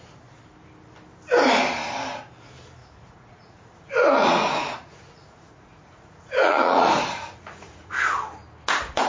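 A man's forceful breaths, one long, loud exhalation with a slight voiced edge about every two and a half seconds, in time with each cast of a heavy 80 lb clubbell around his head; a shorter breath follows, then a quick run of short, sharp sounds near the end.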